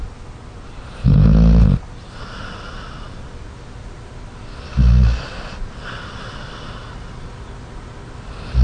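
A sleeping dog snoring softly: three low, rattling snores a few seconds apart, the middle one shorter, each followed by a softer breathy exhale.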